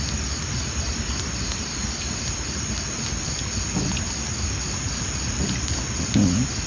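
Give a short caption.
Night-time insect chorus of crickets, a steady high-pitched trill that never lets up, with faint scattered clicks and a soft low thud late on.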